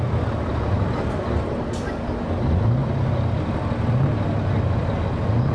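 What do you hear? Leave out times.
Heavy lorry diesel engines pulling away.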